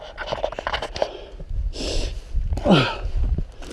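Hiker's footsteps scuffing and crunching over rock and brush, with a breathy burst about two seconds in and a short vocal sound falling in pitch about three seconds in.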